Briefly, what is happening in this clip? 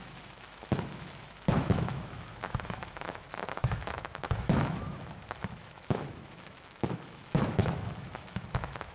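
Aerial fireworks shells bursting in quick succession.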